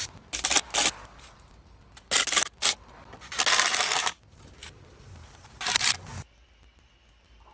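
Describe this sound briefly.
Woodworking power-tool work on wooden framing boards: short bursts of a cordless drill driving into the boards, amid knocks and clatter of lumber.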